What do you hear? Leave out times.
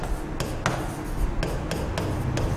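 Stylus tapping and scratching on the glass of an interactive touchscreen whiteboard as words are handwritten, in irregular small clicks over a low steady hum.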